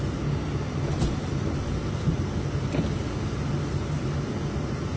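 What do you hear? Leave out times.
Steady engine and road noise heard from inside a moving vehicle, a low rumble with a hum.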